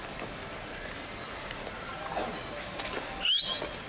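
Open-air ambience with birds chirping: a few faint high chirps about a second in, then one loud, sharp chirp near the end.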